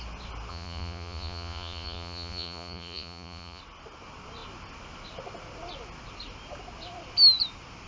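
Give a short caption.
Small songbirds giving short, sharp falling chirps.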